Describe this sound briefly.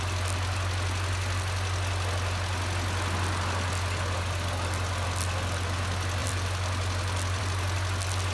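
Small antique tractor's engine running at a steady speed while the tractor drives along, a steady low drone.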